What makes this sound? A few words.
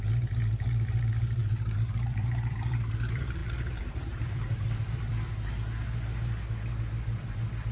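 V8 engine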